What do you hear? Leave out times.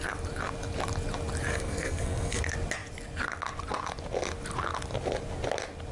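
Close-miked biting and chewing of Milky Bar white chocolate: a run of sharp snaps as pieces are bitten off, with chewing between the bites.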